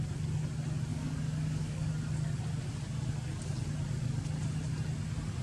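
A steady low mechanical hum, like a motor running nearby, holding one even pitch with no change.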